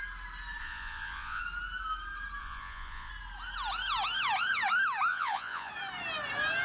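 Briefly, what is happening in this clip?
Several emergency-vehicle sirens sounding at once, their slow wails gliding up and down and crossing one another.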